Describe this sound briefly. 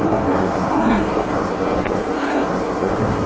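Steady rushing of flowing river current around a wading angler.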